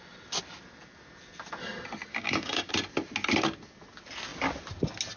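Irregular clicks and scrapes of a Metcal soldering iron handpiece being handled at its bench stand: the tip worked against the cleaning sponge and the handpiece set into its holder.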